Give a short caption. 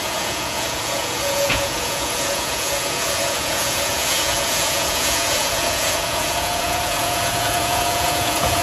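Band sawmill blade running steadily through a coconut-wood log with a continuous rasping saw noise over the machine's drive.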